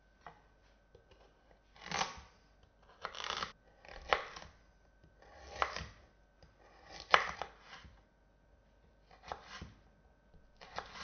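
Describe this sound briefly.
Kitchen knife cutting through a raw carrot lengthwise on a wooden cutting board.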